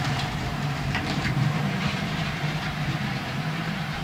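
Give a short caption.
Model railway trains running round the track: a steady electric motor hum with irregular faint clicking of the wheels over rail joints and points.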